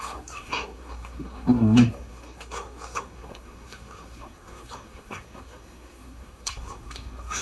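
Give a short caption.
Close-miked eating of sauce-dipped corn on the cob: biting and wet chewing with scattered mouth clicks and smacks, and a few short low hums.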